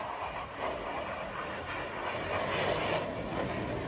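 Jet aircraft flying past, a steady rushing engine noise.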